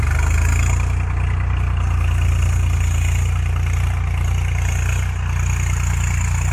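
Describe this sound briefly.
Swaraj 744 FE tractor's three-cylinder diesel engine running steadily while pulling a harrow.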